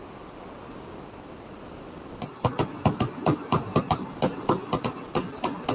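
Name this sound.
clicks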